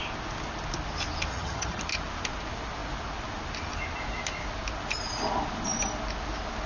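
A thin steel blade prying at a stubborn circlip on a brass padlock cylinder plug: faint scattered metallic clicks and scrapes with a few short high squeaks, the sharpest click about four and a half seconds in.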